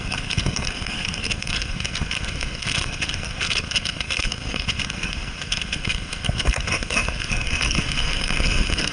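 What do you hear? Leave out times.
Carveboard rolling over wet pavement: a quiet rolling hiss scattered with irregular clicks and taps.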